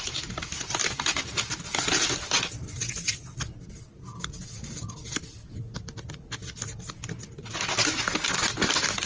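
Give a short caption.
A handmade paper blind bag being handled and torn open by hand: paper rustling and tearing in irregular bursts.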